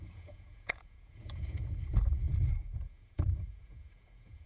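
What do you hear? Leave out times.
A canoe moving through fast-flowing floodwater: water sloshing and splashing against the hull.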